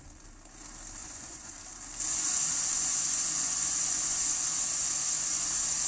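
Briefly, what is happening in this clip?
Model radial engine made of small brushed DC motors spinning a plastic propeller: a steady whir with rushing air.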